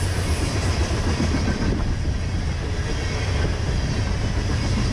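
Freight train of tank cars rolling past, a steady loud rumble of steel wheels on the rails.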